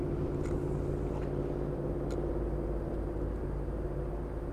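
Steady drone of a motor vehicle's engine holding an even pitch, easing slightly near the end, with a couple of faint ticks.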